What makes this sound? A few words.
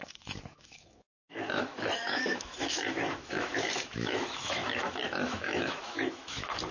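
pig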